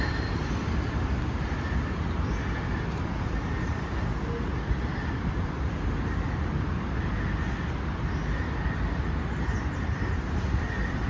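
Steady low rumble of outdoor city traffic noise, with faint high tones coming and going above it.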